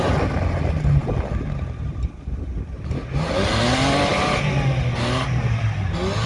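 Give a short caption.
SUV engine revving hard while its tyres spin in deep snow, stuck against a snow berm.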